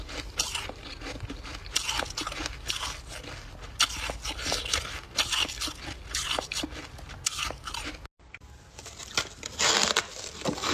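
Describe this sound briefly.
Biting and chewing fluffy freezer frost close to the microphone.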